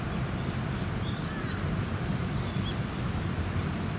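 A steady low hum with background noise, and a few faint, short bird-like chirps scattered through it.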